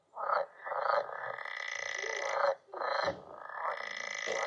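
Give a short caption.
Frog croaking, played back from a display screen's speaker: a short call.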